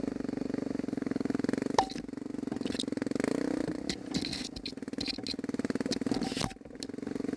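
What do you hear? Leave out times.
Dirt bike engine running, its revs rising and falling again and again as the throttle is worked, with rattling and clatter from the bike over the rough trail.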